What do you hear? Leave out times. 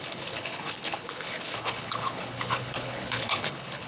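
Beef and onion slices frying in hot oil in a pan.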